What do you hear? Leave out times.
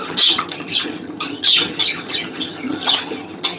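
An African grey parrot rummaging through toys in a plastic basket.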